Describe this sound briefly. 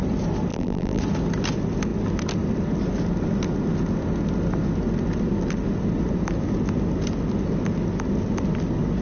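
Airbus A320neo heard from inside the cabin during its take-off roll: the engines run at take-off thrust with a loud, steady rumble.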